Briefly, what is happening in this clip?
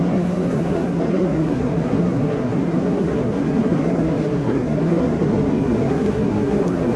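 Steady drone of a Boeing 777 passenger cabin, the noise of the jet engines and airflow heard from a seat, deep and unchanging throughout.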